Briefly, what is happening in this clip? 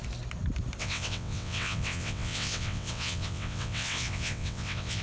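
Plastic bag crinkling and crackling in irregular bursts as a bagged motorcycle fork spring is handled and lifted out of a foam-lined box.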